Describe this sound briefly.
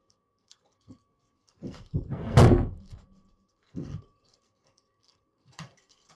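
Cord being wrapped around the handle of a broomcorn whisk broom.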